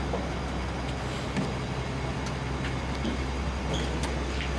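Low, steady engine hum at idle, with a few small clicks and knocks scattered through it, as a car creeps down a transporter's metal ramps.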